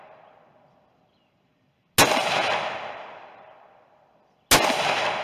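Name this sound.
rifle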